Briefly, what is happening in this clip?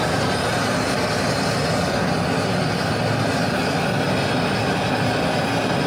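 Steady rumbling roar of a gas burner flame, even and unbroken throughout.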